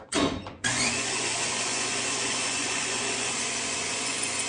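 A knock, then a bandsaw motor switches on about a second in, spinning up with a short rising whine and then running steadily. Near the end, the newly fitted wood-cutting blade begins cutting into half-inch Baltic birch plywood.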